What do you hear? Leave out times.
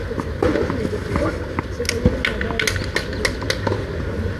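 Tennis racket strokes on a ball during a doubles point on a clay court.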